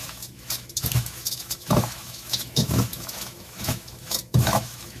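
Hands kneading and tossing seasoned young prickly lettuce leaves in a stainless steel bowl: leaves rustling and squishing, with irregular soft pats and brushes about every half second to second.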